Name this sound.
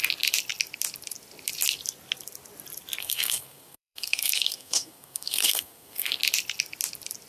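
slime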